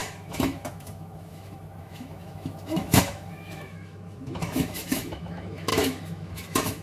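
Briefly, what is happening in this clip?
Metal wire whisk stirring béchamel sauce in a stainless steel saucepan, scraping and clinking against the pan, with now and then a louder clank of steel pots and lids. A steady low hum runs underneath.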